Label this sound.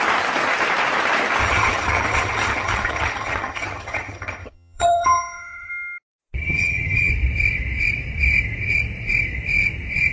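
applause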